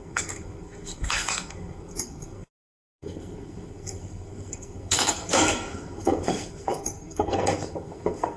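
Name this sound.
spoon and pot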